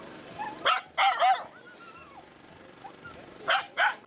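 Dogs barking: a few short barks, two about a second in, the second longer and wavering like a yelp, and one more near the end.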